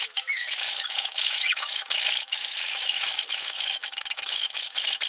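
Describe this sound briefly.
Wooden hammer handle being sanded with an abrasive disc on an angle grinder, a loud rough scraping that comes and goes with many short breaks.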